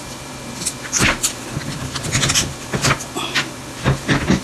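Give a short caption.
Magpul polymer rail covers being worked off the Picatinny rails of a rifle's quad-rail handguard. It is a run of irregular small clicks, scrapes and knocks.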